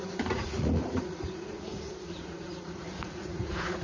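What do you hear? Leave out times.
Wasps buzzing steadily around their paper nest, giving an even colony hum. A few brief knocks sound through it.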